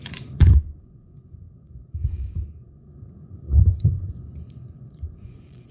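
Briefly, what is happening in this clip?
Handling noise on a cluttered workbench: a plastic electrical tester and tools being picked up and set down among loose parts, a series of separate sharp clicks and dull knocks.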